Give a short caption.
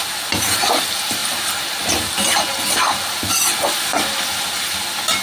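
Metal spatula scraping and stirring sliced mushrooms in hot oil in a wok, in repeated short strokes over a steady frying sizzle, as the turmeric fries with them.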